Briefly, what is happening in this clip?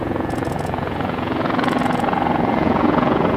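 Mil Mi-24P attack helicopter flying in.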